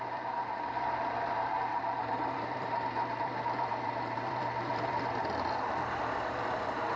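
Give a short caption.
Drill press running steadily while a 16 mm bit bores shallow 8 mm-deep holes into a scrap wood block.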